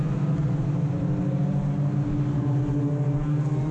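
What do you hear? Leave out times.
Several BTCC touring cars' turbocharged 2-litre four-cylinder engines racing on the circuit at once. Their pitch rises under acceleration and drops as they change gear and brake.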